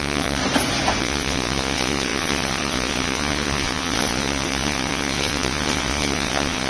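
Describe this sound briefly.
Continuous dough divider-rounder running: a steady mechanical rumble and hum, with a few sharp light clicks and clinks scattered through it.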